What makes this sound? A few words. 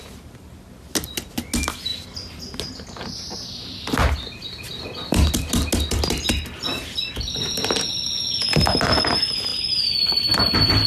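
bird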